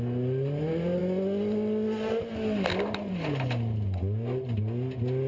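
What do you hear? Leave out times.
A demo-cross car's engine, heard from inside the stripped cabin, revving up and dropping back again and again as it is driven hard around the dirt track.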